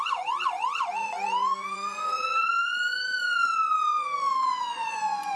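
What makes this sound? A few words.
fire engine siren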